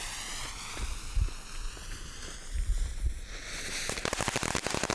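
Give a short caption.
Large Pyroland Queen of Welding fountain firework (cone volcano) going off. It starts with a hissing spray just after ignition.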